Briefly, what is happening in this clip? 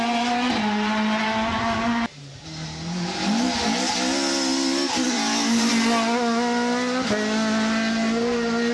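Rally car engines revving hard through the gears, pitch climbing and dropping with each change.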